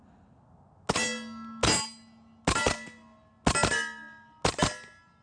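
Stribog SP9A3G 9mm delayed-blowback carbine firing six shots, about one a second, each followed by steel targets ringing.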